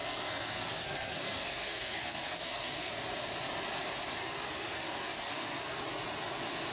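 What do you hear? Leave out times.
Boeing 747-200's jet engines at taxi power as the airliner rolls past: a steady, loud hiss with a high-pitched whine.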